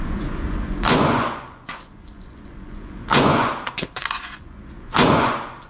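Three pistol shots from a Colt Defender 1911 in .45 ACP with a 3-inch barrel, about two seconds apart, each ringing out in the indoor range. A low steady rumble runs under the first shot and drops away after it.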